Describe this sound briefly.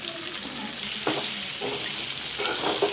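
Chicken pieces, sliced onions and slit green chilies sizzling in hot oil in a metal kadai, with a steady frying hiss. A spatula scrapes and knocks against the pan now and then as the onions are stirred in.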